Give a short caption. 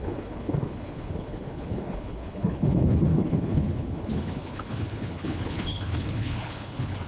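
Thunder rumbling through heavy rain.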